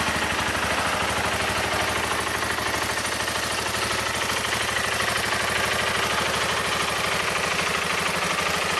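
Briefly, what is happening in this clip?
BMW G650GS single-cylinder engine idling steadily.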